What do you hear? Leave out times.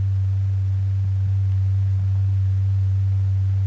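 Steady low pure tone of about 100 Hz: the audio tone exciting a stretched diaphragm strewn with Lycopodium powder, at a frequency that sets the powder piles rotating anti-clockwise.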